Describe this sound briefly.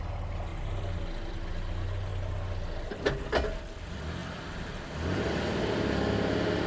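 Engine of a manual-transmission pickup truck running as it hauls a boat on its trailer up a wet launch ramp.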